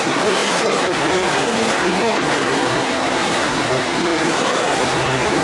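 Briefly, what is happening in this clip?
Monster truck engines running loud and steady as a truck drives and turns across the arena floor, the engine note wavering slightly.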